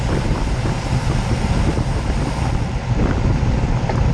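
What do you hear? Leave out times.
Wind buffeting a bike-mounted action camera's microphone while riding at about 30 mph in a cycling pack: a loud, steady, low rumble.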